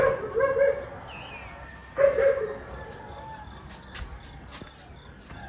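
A dog barking in two short bouts, a few barks just after the start and more about two seconds in, with birds chirping. A sharp, high bird call about three and a half seconds in is the loudest sound.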